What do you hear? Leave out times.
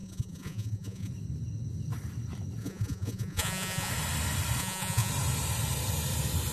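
Forest insects chirping in a fast, even pulse over a low steady rumble.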